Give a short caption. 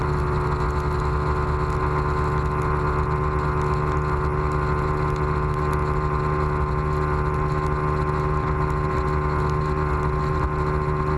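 Bass boat's outboard motor running steadily at planing speed, with a dense low rush of wind and water under it.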